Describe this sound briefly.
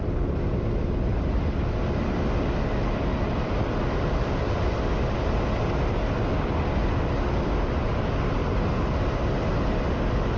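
Bass boat outboard motor running at planing speed, a steady drone under loud rushing wind and water noise.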